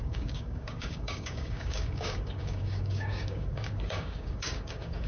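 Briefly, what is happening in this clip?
Scattered light clicks and taps at irregular moments as hands work loose wiring and tie wraps under a motorcycle's seat, over a faint low steady hum.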